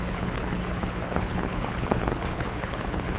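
Background noise of an old film soundtrack: steady hiss over a low hum, with scattered faint clicks and crackles, one a little louder about halfway through.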